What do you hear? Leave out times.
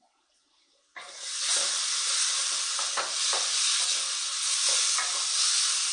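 Risotto rice sizzling loudly in a hot pan while being stirred, with the spoon scraping through it now and then.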